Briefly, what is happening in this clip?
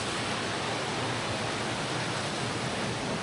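Steady rush of water from a stream and waterfall cascading over rock, an even hiss with no breaks.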